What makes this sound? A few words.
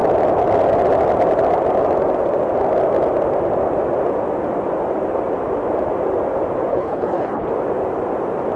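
wind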